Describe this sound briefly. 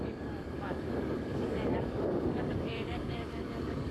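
Small motorbike running along a village lane.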